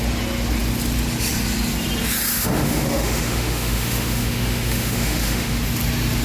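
A motor running steadily with a low hum and rumble, and a short hiss about two seconds in.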